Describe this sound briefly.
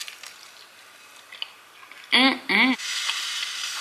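Eating a toasted breakfast wrap: soft bites and chewing with faint crunchy clicks.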